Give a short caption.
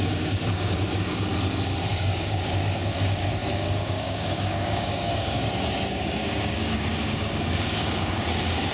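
Several offshore powerboats' engines running loud and hard as the boats accelerate away, many engines overlapping.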